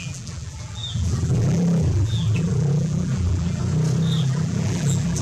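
Several short, high bird chirps, a second or two apart, over a loud low hum that grows louder about half a second in.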